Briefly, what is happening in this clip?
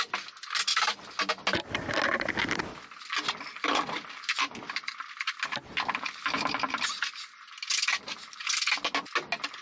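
Cordless drill boring pocket holes through a pocket-hole jig, its motor whining in a dozen or so short runs that start and stop.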